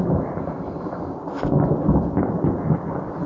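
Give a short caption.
Many fireworks going off, their overlapping bangs blending into a continuous rumble.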